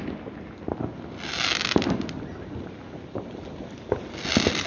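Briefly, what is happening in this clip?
Fireworks and firecrackers going off along the street: a dense run of sharp bangs and crackling pops.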